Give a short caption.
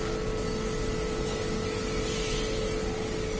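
Steady background hum and hiss.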